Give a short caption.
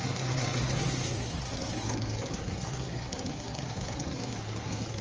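Heavy farm-machine diesel engine running steadily with a deep, even drone; its pitch shifts slightly a few times.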